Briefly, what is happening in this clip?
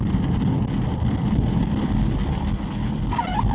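Car driving on a wet road, heard from inside the cabin: a steady low rumble of engine and tyres on wet tarmac.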